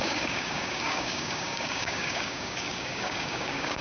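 Shallow water splashing and sloshing as a man wades and a dog swims, over a steady hiss, with a few sharp clicks.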